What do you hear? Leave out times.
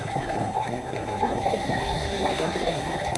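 Underwater ambience picked up through a diving camera's waterproof housing: a steady, muffled crackling water noise that swells and eases slowly.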